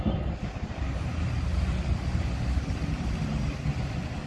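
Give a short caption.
Gusty wind buffeting the microphone: an uneven low rumble with a rushing hiss over it.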